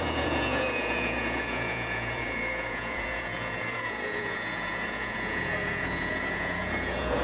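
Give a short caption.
A power tool running under load.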